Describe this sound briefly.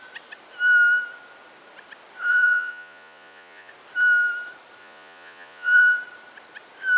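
Eurasian jay (Garrulus glandarius) calling.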